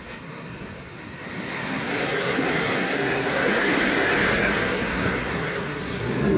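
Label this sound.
bus engine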